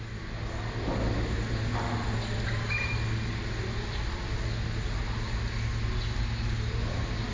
Hsing Tian Kong - In the hall of the temple
In the hall of the temple, The sound of the fan, Birds, Sony PCM D50 + Soundman OKM II
台北市 (Taipei City), 中華民國, 22 June 2012, ~07:00